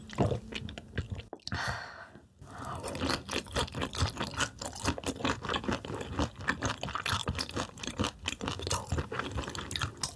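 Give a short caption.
Close-miked chewing of raw damselfish sashimi sliced thin with its tough bones left in: irregular wet crunching and crackling.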